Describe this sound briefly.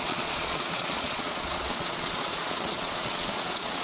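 Steady rushing and splashing of a garden pond fountain, its water jet falling back into the pond.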